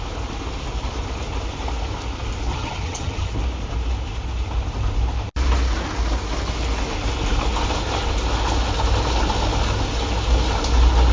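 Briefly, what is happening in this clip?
Light rain falling steadily, a dense patter of drops over a low rumble.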